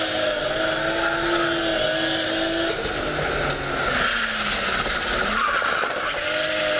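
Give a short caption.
Drift car's engine heard from inside the cabin, held at high revs with its pitch dropping and climbing again as the throttle comes off and on, over continuous tyre squeal from sliding tyres.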